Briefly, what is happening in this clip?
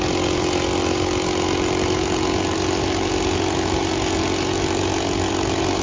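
Modified Coleman CT200U minibike's 196cc single-cylinder engine, fitted with a 30 mm PWK carburetor, running at a steady, unchanging speed.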